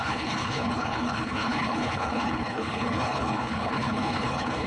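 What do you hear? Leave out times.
HO scale model freight train rolling past: a steady locomotive engine hum over the rolling noise of wheels on the track.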